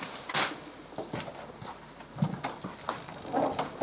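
A sharp click about half a second in, then a few lighter knocks and a dull thud: hard objects being handled while a heater is mounted and the electrics are set up.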